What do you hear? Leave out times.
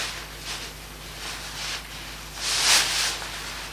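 Fire in a stove burning nylon fabric on the grate, a dense hiss full of small crackles that swells and fades several times.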